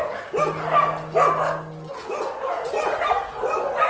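Several dogs barking and yipping at once, their short calls overlapping.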